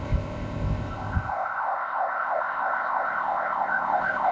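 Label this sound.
police siren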